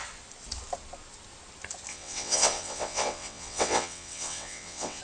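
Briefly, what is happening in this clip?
Scattered clicks and light knocks of parts being handled by hand in a car's engine bay.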